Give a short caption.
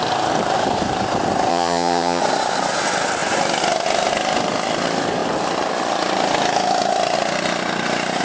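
Go-kart engines running as several karts lap the track, their buzzing pitch rising and falling with the throttle through the corners.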